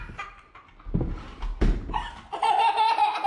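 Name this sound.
child laughing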